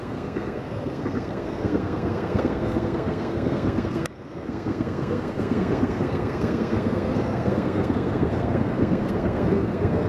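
Steady outdoor background noise with indistinct voices mixed in, briefly dropping out about four seconds in.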